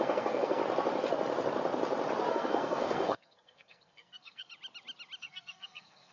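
Diesel engines of long-tail tourist boats running loud and steady, cutting off abruptly about three seconds in. Then a bird gives a fast run of repeated high notes, about nine a second, for about two seconds.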